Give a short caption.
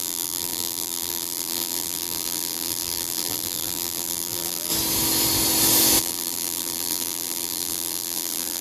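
Dental high-speed handpiece whining with a hiss of water spray as teeth are ground down for porcelain crowns, over a steady hum. The whine wavers in pitch and changes abruptly several times.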